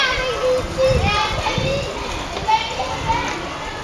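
A group of young children chattering and calling out, their high voices overlapping.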